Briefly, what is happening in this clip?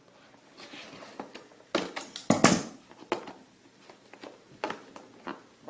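Cardboard packaging being cut with scissors and pried open by hand: irregular snips, scrapes and crackling of paperboard, with several louder sharp snaps scattered through.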